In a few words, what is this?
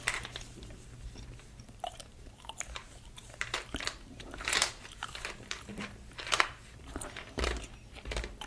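fingernail tapping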